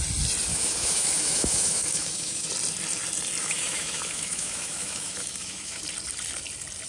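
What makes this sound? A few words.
water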